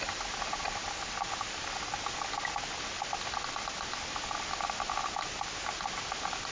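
Underwater sound of a shallow stream flowing over a stony bed, picked up by an action camera in its housing: a steady hiss with irregular soft clicks and ticks, several a second.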